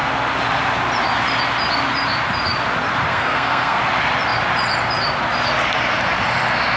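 Steady outdoor rushing noise, with a small bird chirping in two quick runs of short high notes, about a second in and again about four and a half seconds in.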